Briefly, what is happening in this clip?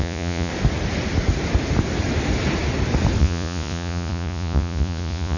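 Sea surf breaking and washing over rocks, a steady rush, with wind buffeting the microphone.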